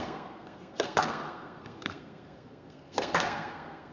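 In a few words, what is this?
squash ball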